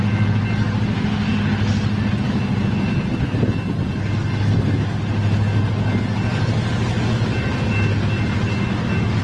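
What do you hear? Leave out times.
Union Pacific EMD SD70AH diesel locomotives approaching and passing, a steady low engine drone that grows louder as the units draw close.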